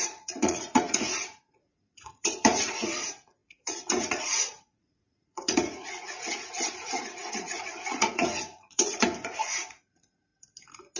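Metal spoon stirring and scraping against the inside of a stainless steel saucepan, with light clinks, in bursts broken by short pauses, as soap scraps melt in the pan.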